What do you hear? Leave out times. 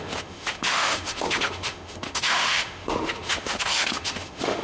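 Tennis being played: sharp pops of the ball off rackets and court, mixed with footsteps and shoes scuffing and sliding on the court.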